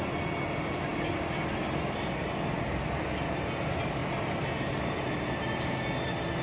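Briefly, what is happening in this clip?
Cabin sound of a Hino AK8 intercity bus driving in heavy rain: a steady engine drone under a constant hiss of rain and wet tyres on the road.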